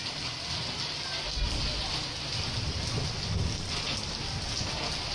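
Steady rain falling, an even hiss, with a low rumble joining in about one and a half seconds in.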